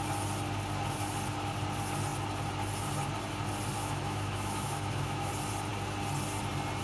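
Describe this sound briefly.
Hoover Dynamic Next DXOA 68C3R-80 washing machine turning its empty drum on a spin-only programme: a steady motor hum.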